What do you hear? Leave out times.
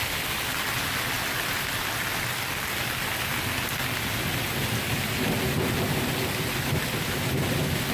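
Steady heavy rain hissing on pavement and lawns.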